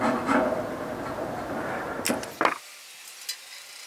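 Bare metal on a bandsaw frame being scraped clean by hand for an earthing point, a rough rasping that fades over the first second or two. Then come two sharp clicks a moment apart, followed by near silence.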